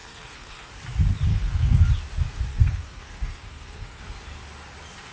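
Background ambience with a steady, high-pitched insect-like whine, and a few low rumbling bumps about one to two and a half seconds in.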